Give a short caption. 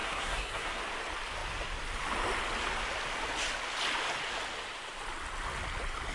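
Wind buffeting the microphone in a steady low rumble, over gentle waves washing onto a sandy shore.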